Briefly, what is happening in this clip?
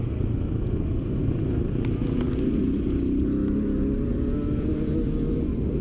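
Dirt bike engine running under way, its pitch rising and falling repeatedly as the throttle opens and closes and the gears change, heard close from a helmet-mounted camera.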